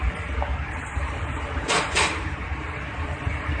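Two sharp knocks about a third of a second apart near the middle, from kitchen items being handled at a stainless-steel counter. A steady low hum runs underneath.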